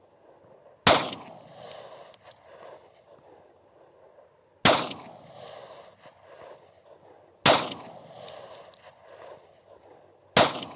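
Glock 19X 9mm pistol firing four single shots, about three seconds apart, each trailing off over about a second across the open range.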